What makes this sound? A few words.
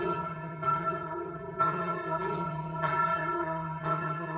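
church bells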